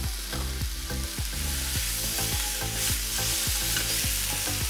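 Mushrooms and capsicum frying in ghee in a pan, sizzling steadily while a spatula stirs them with frequent light knocks and scrapes.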